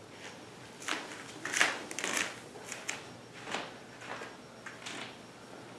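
Rustling of a fabric draping sheet being lifted, folded and tucked around a person on a massage table, in a series of short swishes, the loudest about one and a half seconds in.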